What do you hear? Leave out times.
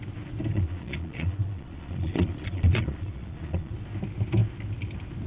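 Hummer's engine rumbling low as the truck crawls slowly over rocky desert ground.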